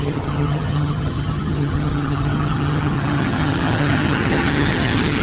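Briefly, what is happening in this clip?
Motorcycle riding in heavy truck traffic: a steady low engine drone with road and wind noise.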